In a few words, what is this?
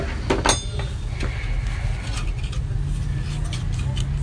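socket wrench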